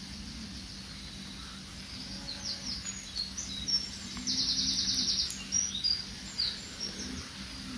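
Small woodland birds calling at dusk: scattered short, high chirps and whistles, with one fast, even trill lasting about a second midway.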